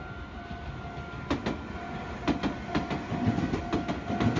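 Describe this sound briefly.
Meitetsu 2200 series electric train passing close by.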